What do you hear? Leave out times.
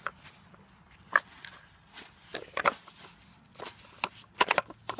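Scattered sharp knocks and clicks as a cardboard mailing tube, plastic toothpaste tubes and small oil bottles are handled and set down on a metal mesh table, with a cardboard box being moved.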